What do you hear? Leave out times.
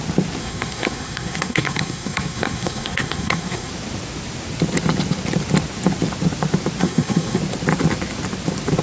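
Dwarf hamster gnawing a shelled peanut up close: a rapid, irregular run of small sharp crunching clicks.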